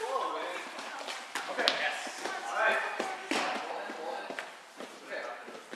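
Indistinct voices of players talking in a large gym, broken by a few sharp knocks of a volleyball being struck or bouncing on the floor.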